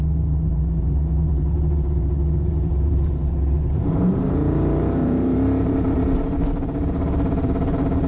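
Turbocharged 408 LS V8 heard from inside the cabin, running at a low steady idle, then brought up to a flat, held rpm about halfway through, typical of holding on the two-step launch limiter, while a thin high whine climbs above it. About a second before the end the revs step up again as the car launches.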